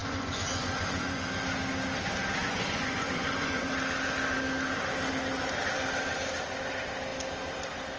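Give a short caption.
Amtrak diesel locomotive passing at close range, its engine running with a steady hum.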